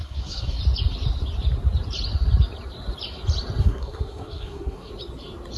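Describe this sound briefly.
Small birds chirping in many short, quick high calls, over a low rumble with scattered thuds.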